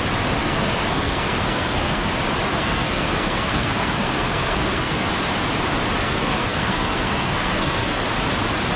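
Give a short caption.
Waterfall pouring into a rocky pool: a constant, even rush of falling water.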